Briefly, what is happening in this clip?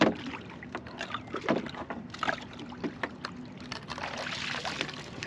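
Scattered knocks, clicks and clatter of handling on a fishing boat, over a steady low hum.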